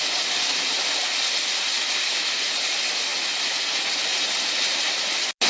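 Multnomah Falls plunging into its pool, a steady rushing roar of falling water. The sound cuts out for an instant near the end.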